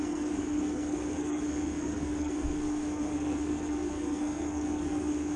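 TIG welding arc burning steadily on thin steel plate: a constant hiss over a steady hum from the welder.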